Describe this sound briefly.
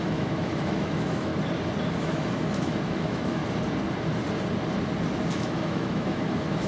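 Steady hum and hiss of a room's air-conditioning unit.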